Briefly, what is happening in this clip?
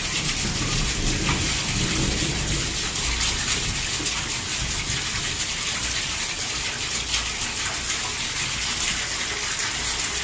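Heavy rain pouring down in a steady hiss, with low rolls of thunder swelling up several times.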